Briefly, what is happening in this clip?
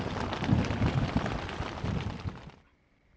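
Heavy rain pelting a tent with a loud, rolling clap of thunder.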